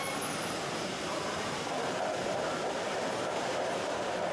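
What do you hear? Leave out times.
Radio-controlled tracked carrier dumper running, with a steady mechanical noise.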